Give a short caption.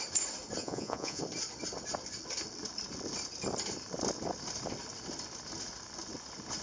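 Gelmerbahn funicular car rattling and creaking as it runs down its steep track.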